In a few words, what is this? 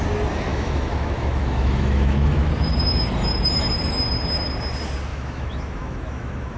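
background noise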